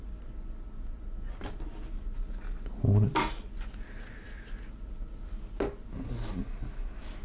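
Trading cards being handled in the hands: cardboard cards sliding against each other and tapped square, with a few light clicks and a louder knock near the middle.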